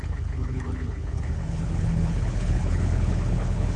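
Engine of an old 4x4 jeep running as it drives uphill, heard from inside the open rear of the vehicle, growing slowly louder.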